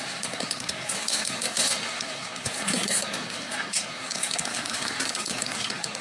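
Typing on a computer keyboard: a quick, irregular run of key clicks as a line of text is entered.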